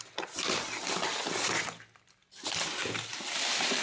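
Brown kraft-paper mailer bag rustling and crinkling as it is handled, with many small crackles, and a half-second break of silence a little after halfway.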